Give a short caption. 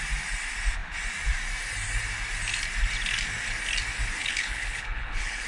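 Aerosol spray paint can hissing as black paint is sprayed onto a brick wall, in four bursts with short breaks.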